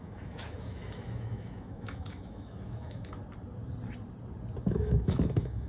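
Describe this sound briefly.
Scattered small plastic clicks and taps from a wireless mouse being taken apart by hand, its battery cover removed and a screwdriver brought to its screws.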